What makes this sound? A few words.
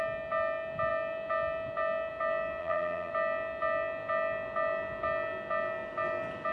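train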